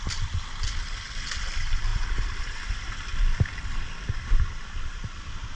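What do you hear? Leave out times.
Wind buffeting a handheld camera's microphone in uneven gusts, over a steady high hiss, with a few soft thuds and clicks.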